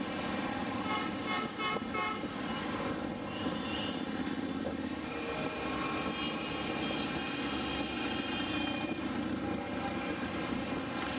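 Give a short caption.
Motorcycle engines of a long convoy running continuously as the bikes ride past at low speed, a dense mix of many engines.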